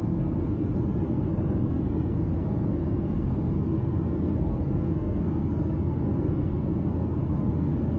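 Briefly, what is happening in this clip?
Steady cabin noise of a Boeing 737-800 in flight, its CFM56-7B engines and the airflow making a constant low rumble heard from inside the cabin.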